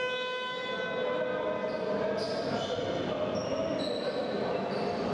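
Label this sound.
game buzzer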